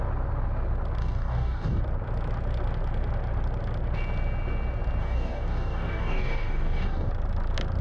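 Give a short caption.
Bus interior: a steady, low engine rumble from on board a double-decker bus moving in traffic.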